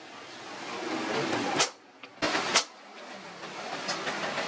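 Hammer blows on red-hot leaf-spring steel lying on an anvil: four sharp metallic strikes at uneven spacing, two of them close together in the middle. Between the blows a hissing background noise swells.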